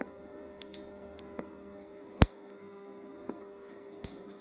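TIG welding tacks on a steel pipe: a faint steady hum with a few light clicks, and one sharp click about two seconds in.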